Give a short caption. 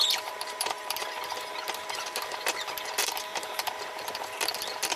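Wooden spoon stirring cubed potatoes in a glass bowl, with scattered clicks and light scrapes of the spoon against the glass.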